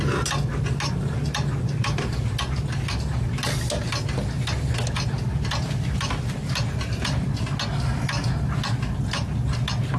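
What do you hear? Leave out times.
Antique Girod art deco wall clock's mechanical pendulum movement ticking steadily.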